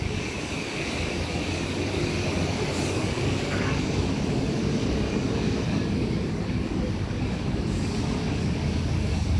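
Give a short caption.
Hybrid-electric transit bus approaching and pulling in, its low engine hum growing louder as it comes close.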